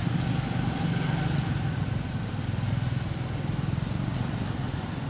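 A steady low motor hum, like a vehicle engine running at a distance.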